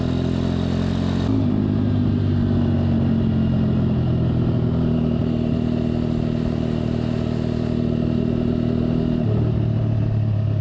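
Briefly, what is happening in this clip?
Four-stroke single-cylinder engine of a Honda Dax minibike with an aftermarket Over exhaust, running under way. The exhaust note holds steady, with its pitch stepping down sharply a couple of times and shifting again later.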